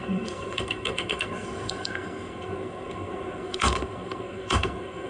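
Keystrokes on a Toshiba T3200SX laptop keyboard: a quick run of light key clicks about a second in, then two louder, sharper key strikes near four and five seconds in.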